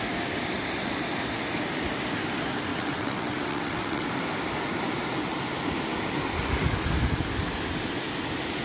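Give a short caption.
Steady rush of a waterfall and river in flow, an even wash of water noise.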